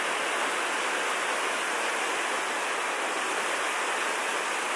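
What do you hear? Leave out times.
Fast-flowing river rushing over shallow rocky rapids.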